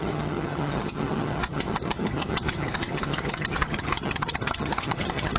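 Cabin noise of a Boeing 737-500 rolling on the ground just after landing: the CFM56-3 engines run with a steady drone and a held hum. From about one and a half seconds in, a rapid, irregular knocking joins it as the wheels roll over the uneven runway or taxiway surface.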